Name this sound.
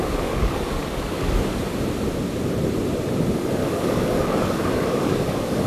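ocean waves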